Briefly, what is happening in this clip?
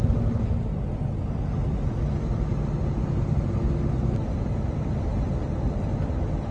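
Kenworth T680 semi-truck's diesel engine and road noise heard from inside the cab at highway speed.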